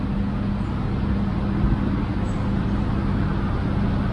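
Steady rumble of distant road traffic with a constant low hum underneath.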